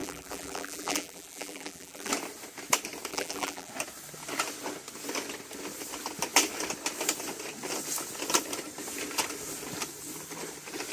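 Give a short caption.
Coil of black poly pipe being rolled by hand through dry grass, making irregular clicks, ticks and crackles from the plastic coils and the grass, with footsteps mixed in.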